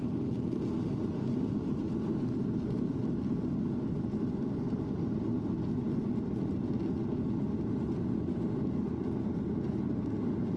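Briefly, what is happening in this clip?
Airliner's jet engines at takeoff thrust, heard from inside the passenger cabin: a loud, steady, low rumble through the takeoff run and climb-out.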